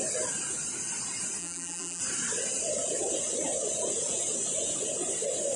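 Water released down a hydroelectric spillway, a steady rushing roar of falling water and spray.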